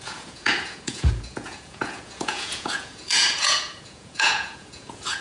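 A spoon scraping and tapping against a small ceramic bowl as a yeast starter is scraped out into flour: scattered light clicks and knocks at irregular intervals, the sharpest about three seconds in, with one soft low thump about a second in.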